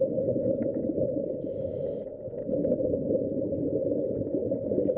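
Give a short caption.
Muffled underwater rumble heard through a camera's waterproof housing.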